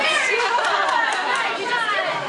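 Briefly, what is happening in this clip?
Many voices chattering over one another, adults and high-pitched young children's voices mixed, with no single clear speaker.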